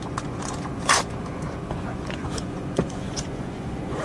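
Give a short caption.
Zipper on a delivery backpack being pulled open, with scattered handling clicks and short rustles of paper receipts.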